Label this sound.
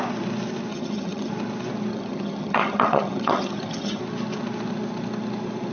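metal tray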